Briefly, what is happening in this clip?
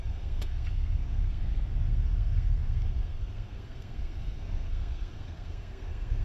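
Low, unsteady rumble of wind buffeting the microphone, swelling and easing throughout.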